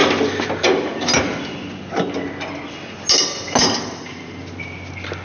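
Stainless steel bowl and frame of an Electra 100 melangeur clanking and clicking as it is handled and fitted: a few scattered metal knocks, the two loudest close together about three seconds in.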